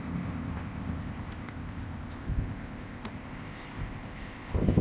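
Steady low background hum with a few faint light clicks from the gearbox shift fork and rail being handled. About five seconds in, a loud rush of wind or handling noise on the microphone begins.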